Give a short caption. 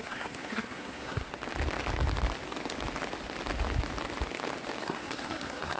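A flock of domestic ducks quacking loudly together as they crowd round to be fed.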